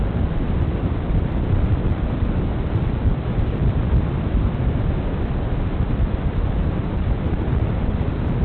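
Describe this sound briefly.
Steady, loud hiss of static in the audio recorded with an analog FPV video feed.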